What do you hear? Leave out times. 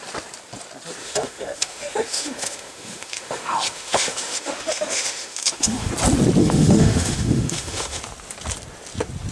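Scuffs, clicks and scrapes of several hikers' boots and gear on granite boulders as they scramble up a rocky slope.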